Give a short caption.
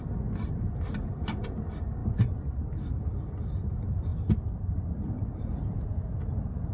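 Hands handling garden hose fittings at an outdoor faucet.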